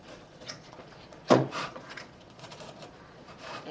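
Sheer wired ribbon rustling and crinkling as it is folded into a loop by hand, with small scattered clicks and one sharp knock about one and a half seconds in.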